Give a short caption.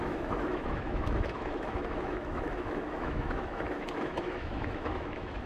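Wind buffeting a bike-mounted action camera's microphone while riding, over the noise of bicycle tyres rolling on a gravel forest road.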